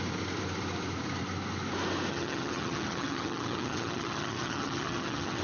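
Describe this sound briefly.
Rice combine harvester running.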